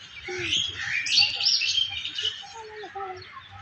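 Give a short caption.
Birds chirping and calling, several at once.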